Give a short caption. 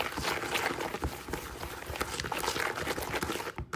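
Bare fingers squishing and kneading raw egg with sugar in a bowl: a continuous wet, gritty squelching and scraping against the bowl, broken by a few brief pauses.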